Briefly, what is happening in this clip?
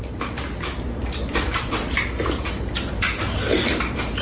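Two people eating at close range: chewing and slurping mouthfuls of food, with spoons and chopsticks clicking against bowls many times. A steady low hum runs underneath.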